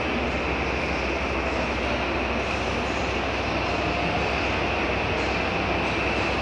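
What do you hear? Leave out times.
Steady background noise of a large exhibition hall: a constant low hum under an even hiss, with no distinct voices or machine strokes.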